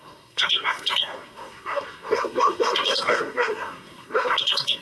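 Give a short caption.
Caged European goldfinch singing.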